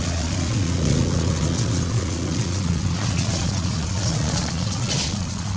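A motor engine running steadily nearby: an even low hum with a hiss over it.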